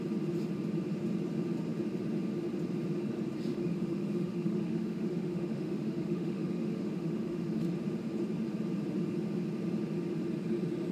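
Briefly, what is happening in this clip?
Steady drone of an airliner's engines at low power during taxi, heard from inside the passenger cabin, with a few faint steady whining tones above the low hum.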